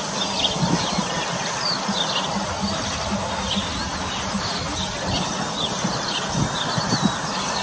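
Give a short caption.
Horses grazing: grass being cropped and chewed, with soft hoof steps now and then.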